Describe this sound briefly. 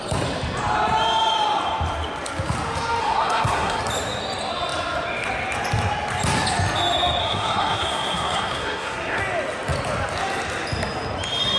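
Indoor volleyball game in a large, echoing hall: players calling out to each other, a volleyball struck and bounced on the wooden court with several sharp thuds.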